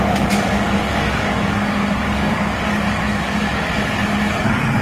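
CAF Urbos articulated tram running slowly around a tight turning loop on grass track: a steady low rumble of wheels and running gear with an even electric hum.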